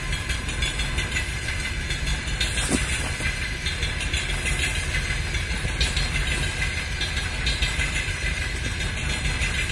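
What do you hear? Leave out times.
Passenger train coaches rolling past at a distance on departure: a steady low rumble of wheels on rail.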